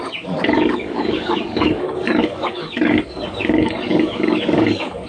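Pigs at farrowing, a sow and her newborn piglets, grunting and squealing in a steady run of short, repeated calls.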